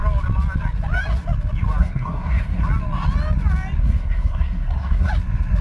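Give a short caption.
Simulated rocket-launch rumble played through a ride capsule's speakers, a heavy steady low noise.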